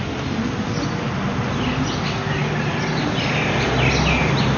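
Birds chirping: a run of short, quick, falling chirps in the second half, over a steady low rumble.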